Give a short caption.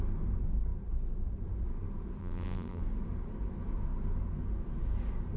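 Steady low rumble of engine and road noise heard inside a car's cabin while driving.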